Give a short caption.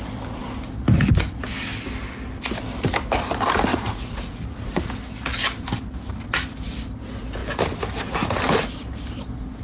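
Hands handling a cardboard box and its packaging: scattered scrapes, rubs and light taps of cardboard and plastic.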